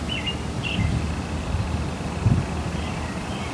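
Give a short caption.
Birds chirping in short bursts.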